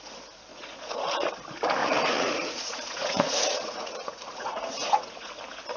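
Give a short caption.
African elephants drinking at a waterhole: water sloshing and splashing in bursts as they draw it up in their trunks.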